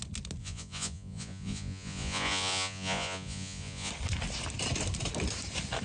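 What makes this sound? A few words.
campfire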